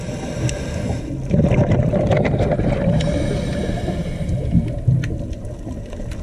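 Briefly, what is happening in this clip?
Muffled underwater noise picked up by a diver's camera in its housing: low rumbling and bubbling of exhaled air and water moving past, in long stretches broken by two brief dropouts, with short hissing at times.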